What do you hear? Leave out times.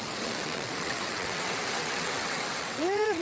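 Beach surf breaking and washing up over the sand, a steady rush of water.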